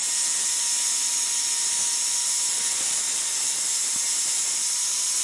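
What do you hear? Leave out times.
Electric angle grinder running steadily, its abrasive disc grinding the metal of a pipe wrench: a constant high motor whine over a hiss of grinding. The pitch dips slightly here and there as the disc is pressed harder.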